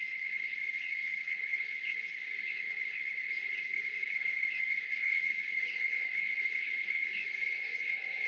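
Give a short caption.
Steady high-pitched drone of a tropical insect chorus at dusk.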